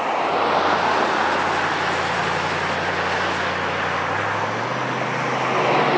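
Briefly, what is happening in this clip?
Freeway traffic and vehicle engines.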